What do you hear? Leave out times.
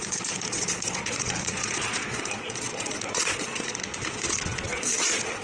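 Thin plastic courier mailer crinkling and tearing as it is slit with a utility knife and pulled open by hand. The crackles are irregular.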